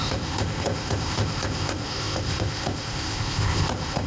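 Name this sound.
hammer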